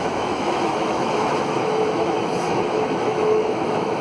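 GWR Class 150 Sprinter diesel multiple unit moving past along the platform: a steady rumble of wheels and underfloor diesel engine, with a faint steady hum.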